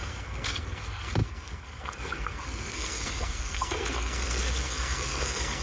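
Kayak paddle strokes in the water: soft dips and splashes as a wooden paddle pushes a homemade kayak off from the reeds. Two sharp knocks come about a half and one seconds in, over a low steady rumble.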